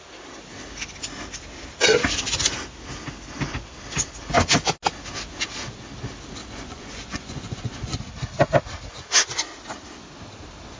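Plastic spreader scraping and tapping as two-part body filler is mixed on cardboard and spread onto an old vice's metal body, with a handful of sharp clicks and knocks, the loudest about two seconds in.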